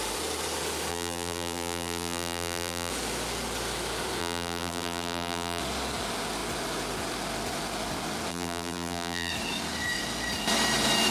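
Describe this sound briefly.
Frontier OS27 bandsaw mill's gasoline engine running under load as the band blade cuts along a white oak log.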